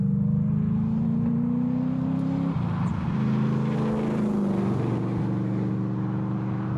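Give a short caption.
A Holden VH Commodore SS Group 3's V8 engine running hard at speed, the pitch climbing through the revs and dropping at each gear change.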